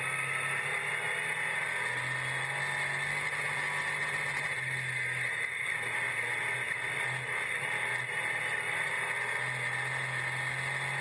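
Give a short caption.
A DIRTcar Sportsman modified's V8 engine heard from inside the car at racing speed as it laps the dirt oval.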